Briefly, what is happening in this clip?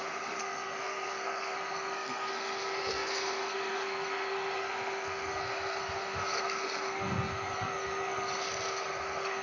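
Steady drone of a running motor, with a constant hum that doesn't change in pitch, and a couple of small knocks.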